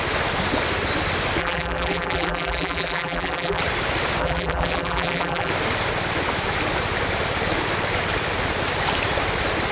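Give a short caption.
Creek water running steadily, a soft even rush, with a few brief high chirps now and then.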